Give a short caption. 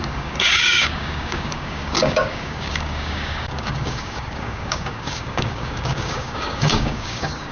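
Kobalt 24V brushless 3/8-inch cordless impact wrench running in three short bursts.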